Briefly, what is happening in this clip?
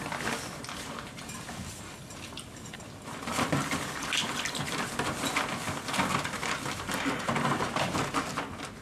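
Five-week-old Dogo Argentino puppies scrambling about a plywood whelping box: paper bedding rustling and claws scratching and knocking on the wood in irregular spells, with a few sharp knocks.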